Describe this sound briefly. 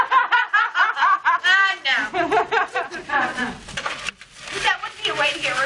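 Several people talking over one another and laughing in a room, indistinct chatter with no clear words.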